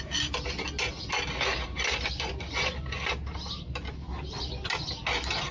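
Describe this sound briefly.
Steel wire rod being bent into a column stirrup on a homemade bending jig with a pipe lever: repeated sharp metallic clicks and clanks as the rod and pipe knock against the jig.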